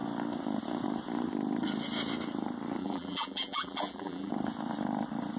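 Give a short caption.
Ragdoll kitten purring steadily.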